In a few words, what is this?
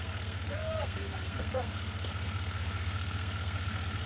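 pickup truck engine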